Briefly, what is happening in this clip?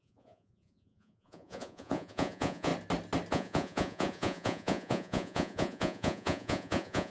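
Power hammer pounding a heated steel bearing outer race in rapid, even blows, drawing it out into a knife blank.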